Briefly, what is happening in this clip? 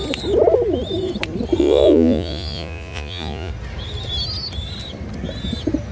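Domestic pigeon cooing over and over, each coo a short call that falls in pitch.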